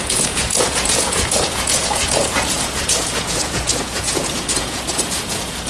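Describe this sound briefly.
Horse's hooves striking the sand footing of an indoor riding arena at a walk.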